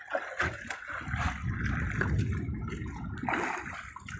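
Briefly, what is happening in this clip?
Water sloshing and splashing, with a few small knocks.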